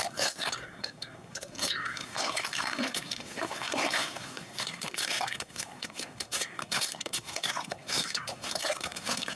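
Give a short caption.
Metal hand trowel digging into wet gravel and stones, with rapid repeated scrapes and clinks of the blade against rock. It starts a moment in.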